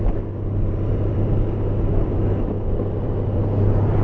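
A 2019 Honda Gold Wing Tour's flat-six engine humming steadily while riding, mixed with wind and road noise. The hum holds one steady low pitch with no change in revs.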